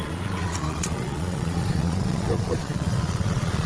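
A small engine running steadily, a low even rumble. A short click comes about a second in.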